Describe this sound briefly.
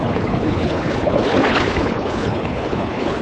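Steady rush of a shallow river's flowing water mixed with wind buffeting the microphone.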